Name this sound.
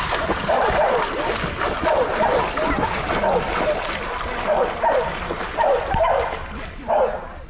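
insects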